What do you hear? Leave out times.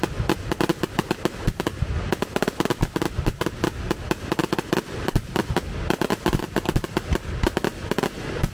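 Fireworks display.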